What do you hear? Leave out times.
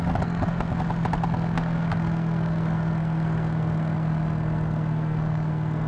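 Car engine heard from inside the cabin under acceleration.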